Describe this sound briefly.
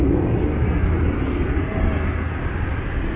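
Steady city street ambience: a low hum of distant traffic, with faint voices now and then.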